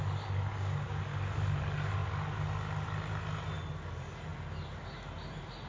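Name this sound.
engine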